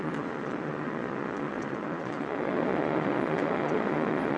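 Steady in-flight cabin noise of an Airbus A319 airliner: an even rushing noise that grows a little louder about halfway through.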